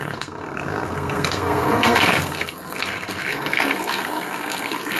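A long, sputtering fart, rough and irregular, swelling louder about two seconds in and again near four seconds.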